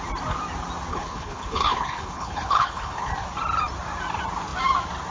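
Migrating common cranes calling, many birds at once: repeated calls scattered throughout, the loudest one right at the start.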